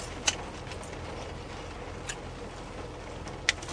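Steady rain on a parked car's roof and windshield, heard from inside the cabin, with a few sharp crunches of kettle corn being chewed.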